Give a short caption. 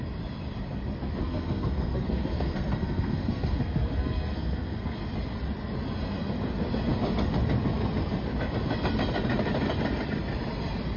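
Covered hopper cars of a Canadian Pacific freight train rolling past close by: a steady rumble of steel wheels on the rails with rapid clicking over the rail joints.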